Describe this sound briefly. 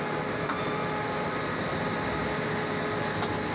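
Hunkeler paper-finishing line running steadily at a slow tick-over of about 70 metres per minute, a continuous mechanical hum with several steady tones and a few faint clicks.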